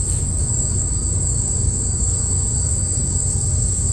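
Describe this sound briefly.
Steady high-pitched insect chorus trilling without a break, over a low steady rumble.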